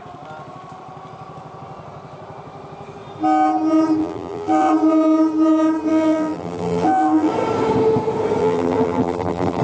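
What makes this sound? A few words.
train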